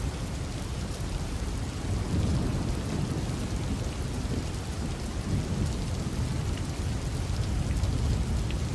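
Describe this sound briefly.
Steady rain hissing.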